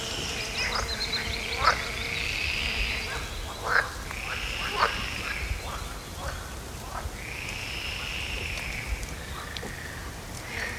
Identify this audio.
Sound effects > Animals
Frogs, early morning, early summer. Frogs calling and spawning. Änggårdsbergen Göteborg.